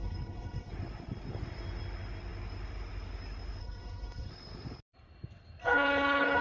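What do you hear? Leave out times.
Indian Railways diesel train running past with a heavy, deep rumble that slowly fades as it goes away.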